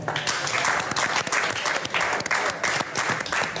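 Studio audience applauding: a steady wash of many hands clapping, which starts just after a man's voice ends and fades as speech resumes near the end.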